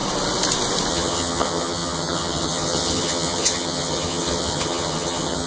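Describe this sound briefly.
Meat sizzling over a charcoal grill, a steady crackling hiss.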